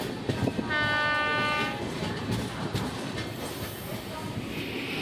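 Indian Railways express train running on the rails with wheel clatter. A train horn sounds once for about a second, about half a second in. Near the end a louder steady rushing hiss builds as a train passes on the next track.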